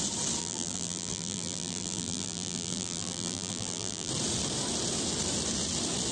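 Fireworks going off continuously: a steady, dense rush of crackling and hissing from spark fountains and low bursts, with no single bang standing out.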